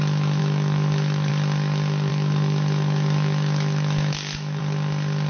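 Vacuum-tube-driven high-frequency coil discharge running: a steady 50-hertz hum with a hiss over it. About four seconds in, and again near the end, the hum drops briefly and the discharge crackles while the tuning is adjusted, the sign of an oscillation that is not very pure.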